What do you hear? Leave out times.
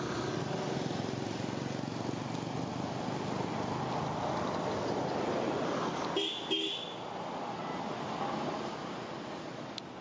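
Motor vehicle engine running on a nearby road, growing louder as it passes.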